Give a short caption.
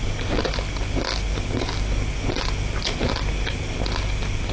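Close-up crunching and chewing of a mouthful of dry, uncooked roasted India Gate basmati rice grains.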